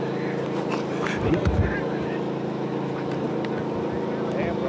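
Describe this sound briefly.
Outdoor football practice ambience: distant shouts and voices of players and coaches over a steady low hum. Scattered sharp knocks and claps stand out a few times.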